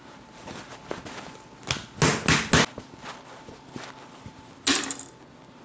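Heavy pizza dough slapped down onto a marble counter: a single thump, then three loud thumps in quick succession. A further sharp hit with a short hiss follows about four and a half seconds in, amid quieter handling noise.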